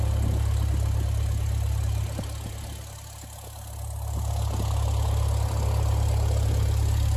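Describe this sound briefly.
A single-engine Cessna's piston engine and propeller running steadily at low taxi power, heard inside the cabin as a deep steady drone.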